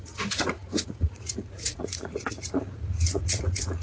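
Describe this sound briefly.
Knife dicing a peeled raw potato over a china plate: faint, irregular small clicks and taps as the blade cuts and pieces drop onto the plate.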